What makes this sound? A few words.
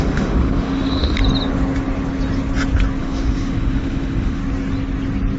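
birds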